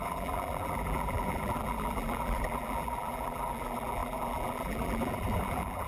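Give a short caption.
Racing kart engine running hard through a lap, heard close up from a camera mounted on the kart.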